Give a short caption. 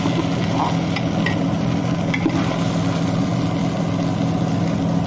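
Rice frying in an aluminium pot, turned over with a steel spatula: scraping and light sizzling with small ticks of metal on metal, over a steady low hum.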